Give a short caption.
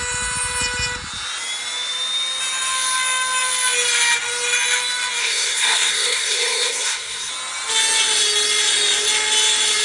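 Rotary tool with a small grinding stone running against the cast wrench, a steady high whine, grinding off casting marks.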